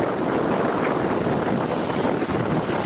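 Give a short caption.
Gusting storm wind buffeting the microphone of a moving vehicle, with a vehicle engine running underneath.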